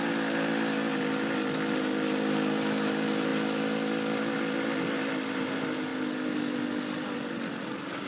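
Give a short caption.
Small four-stroke motorcycle engine, a 1980 Honda C70, running steadily at road speed with rushing air.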